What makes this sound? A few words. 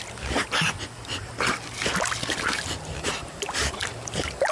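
dog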